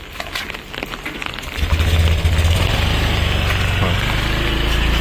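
A motorcycle engine comes on suddenly about one and a half seconds in and then runs steadily with a low hum, over a faint patter of drizzle and dripping water.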